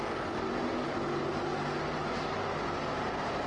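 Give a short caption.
A field of street stock race cars running laps on a dirt oval, several engines at full throttle overlapping, their pitch rising and falling as the cars go through the turns and pass.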